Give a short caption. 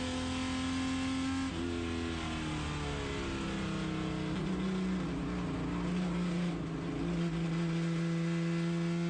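Chevrolet Opala race car engine running hard under load.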